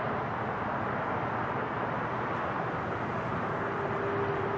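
Four-engined Airbus A380 airliner on low final approach with its gear down, its jet engines making a steady rushing noise overhead; a steady tone joins the noise about three and a half seconds in.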